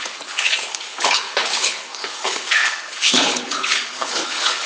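Irregular metallic clanks and rattles: loose metal being knocked or stepped on.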